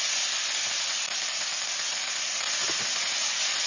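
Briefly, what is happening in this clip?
Stir-frying in a non-stick wok over a gas burner.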